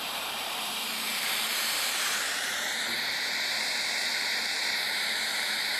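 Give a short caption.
Jeweller's gas torch flame hissing steadily as it heats a twisted-wire ring blank to flow solder at the joint.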